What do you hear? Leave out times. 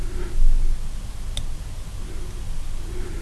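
Low steady hum with faint handling sounds at a fly-tying vise.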